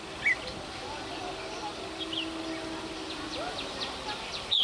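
Short, sharp bird chirps, a few scattered through and one loud one near the end, over a faint murmur of voices.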